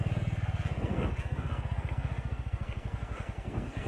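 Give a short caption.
Motorcycle engine running at low road speed, with a steady train of evenly spaced exhaust pulses.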